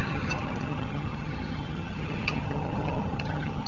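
Steady low rumble inside a car cabin, with a few faint clicks.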